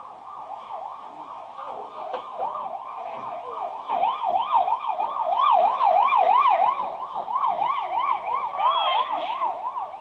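A fast warbling, siren-like tone that swings up and down about three to four times a second. It grows louder toward the middle and fades away near the end.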